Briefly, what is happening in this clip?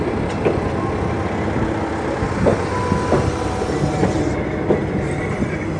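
Kanto Railway diesel railcar KiHa 2001 passing slowly close by, its diesel engine running with a steady rumble and its wheels clicking irregularly over rail joints and points.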